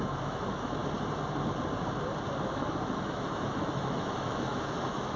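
Heavy rain falling on a car's roof and windscreen, heard from inside the cabin, mixed with the car's engine and tyres rolling on the wet road; a steady, even noise.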